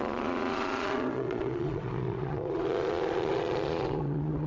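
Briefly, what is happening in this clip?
2015 Ford Mustang GT's 5.0 Coyote V8 through a Corsa Extreme cat-back exhaust, running loud as it cruises and accelerates alongside, its pitch rising and falling with the throttle.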